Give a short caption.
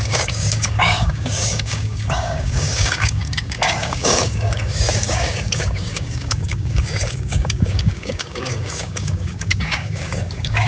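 Close, wet chewing and lip-smacking of people biting into barbecued pork leg held in their hands: a dense, irregular run of short smacks and clicks, over a steady low hum.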